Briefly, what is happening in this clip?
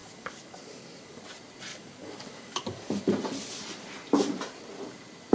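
Soft, scattered taps and rustles from a paintbrush and painting materials being handled.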